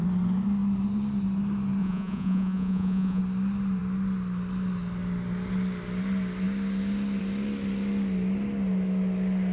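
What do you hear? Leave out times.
Hot farm pulling tractor's diesel engine held at full throttle under heavy load as it drags the pulling sled, a loud steady engine note over a rushing roar.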